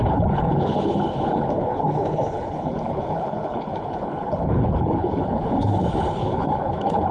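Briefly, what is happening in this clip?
Underwater sound: a steady muffled rush.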